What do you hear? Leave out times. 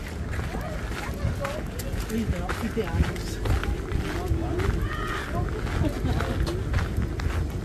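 Footsteps on a gravel path, a steady series of short crunches, with indistinct chatter from people close by and a low rumble on the microphone.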